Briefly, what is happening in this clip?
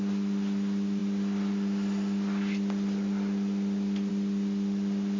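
Steady electrical hum from the floodlights' magnetic high pressure sodium ballasts as the two discharge lamps warm up. It is a deep drone with a few overtones above it, and a few faint clicks come through during it.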